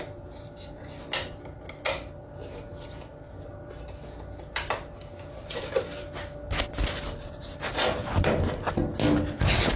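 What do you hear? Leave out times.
Handling sounds of a battery being put back onto a battery pack.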